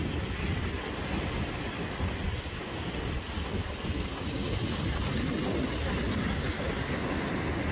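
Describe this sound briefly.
Heavy rain falling steadily, under a low, uneven rumble of distant rolling thunder.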